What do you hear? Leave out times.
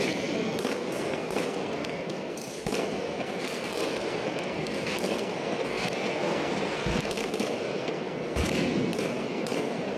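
Many fireworks and firecrackers going off at once: a dense, continuous crackle of bangs and aerial shells bursting overhead.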